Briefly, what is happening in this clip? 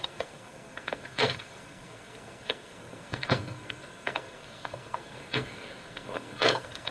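Irregular sharp plastic clicks and snaps as the hinge cover strip of a Packard Bell EasyNote TJ75 laptop is pried and pulled loose from its clips.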